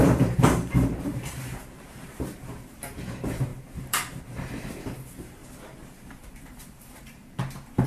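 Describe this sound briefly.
Handling noises as sealed trading-card boxes are moved about on a glass counter.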